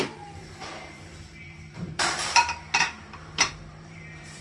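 Metal lid being lifted off an aluminium pot of popcorn once the popping has stopped: a knock at the start, a cluster of clanks about two seconds in, then two more sharp clinks.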